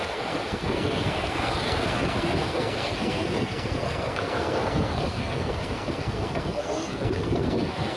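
Steady wind noise on the microphone with water washing along the hull of a sailing yacht under way.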